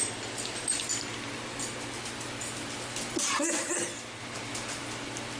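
A small Chihuahua-type dog gives a short, loud yip about three and a half seconds in, over a steady low hum.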